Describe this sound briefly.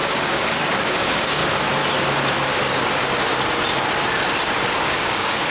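Steady rain falling, an even hiss with scattered short ticks.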